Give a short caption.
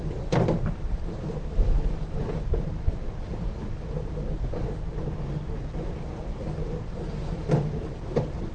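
Sewer inspection camera's push cable being hauled back out of the line: a steady rumbling, rubbing noise with a few sharp clicks and knocks scattered through it.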